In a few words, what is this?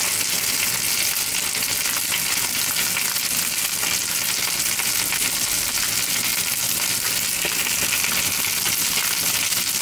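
frying fish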